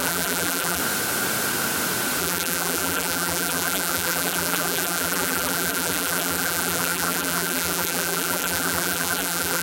Bedside lamp humming in quiet bedroom at night.